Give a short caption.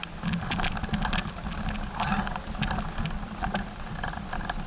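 Mountain bike riding over a rough, stony dirt trail: the tyres crunch on loose stones while the bike and camera mount rattle, with many sharp clicks and knocks over a steady rumble.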